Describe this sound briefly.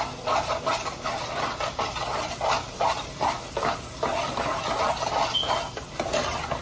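A metal spoon stirring food in a metal cooking pot, with scattered clinks against the pot.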